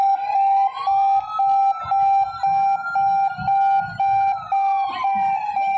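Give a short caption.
Ambulance siren wailing slowly.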